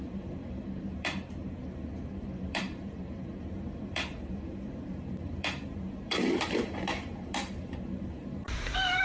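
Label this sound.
metronome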